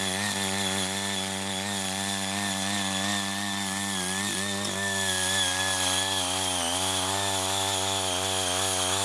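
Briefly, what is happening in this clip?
Ching Yee CY80 mini cultivator's small engine running steadily under load while its eight rotary tines churn and loosen grassy soil, its pitch wavering slightly as the tines bite.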